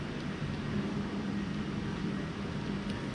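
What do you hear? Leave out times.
Steady low engine rumble of a motor vehicle.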